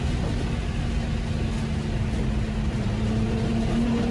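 A car driving, heard from inside the cabin: a steady low rumble of engine and road noise, with the engine's hum rising a little in pitch toward the end as it picks up speed.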